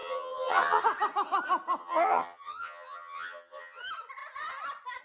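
People laughing: a hearty burst of rapid, repeated laughs starting about half a second in, then trailing off into quieter giggles and snickers.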